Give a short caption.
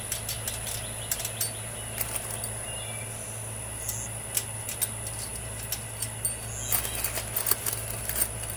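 Hex-head roofing screws clinking against a steel wire mesh screen as they shift and drop into its openings: scattered, irregular metallic ticks and jingles over a steady low hum.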